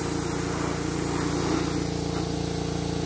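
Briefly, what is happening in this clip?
Pressure washer running steadily with a low pump hum, its jet hissing against a plastic truck door panel to strip the loose surface plastic.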